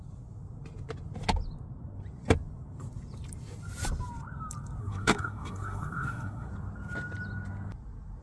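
Several sharp knocks and clicks from the car's interior being handled, over a low steady hum in the car's cabin. From about four seconds in, a faint high tone wavers slightly until shortly before the end.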